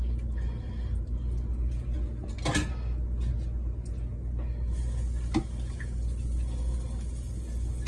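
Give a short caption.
Kitchen tongs clicking and clattering as pieces of chicken are placed into an air fryer basket.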